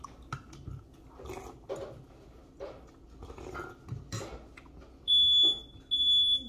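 A smoke alarm going off: loud, high-pitched beeps in the three-beep pattern of a fire alarm, starting about five seconds in. Before it there are soft chewing sounds and light clinks of a metal spoon in a bowl.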